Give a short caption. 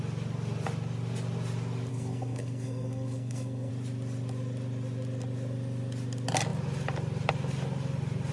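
A steady low mechanical drone, with sharp clicks and taps scattered through it from a screwdriver and small fan parts being handled during rewiring.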